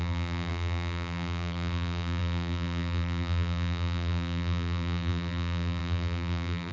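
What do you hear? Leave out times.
Steady low hum and rushing air of a running room cooling appliance, with a faint high whine.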